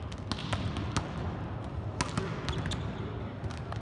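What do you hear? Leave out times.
Volleyballs being spiked in warm-up.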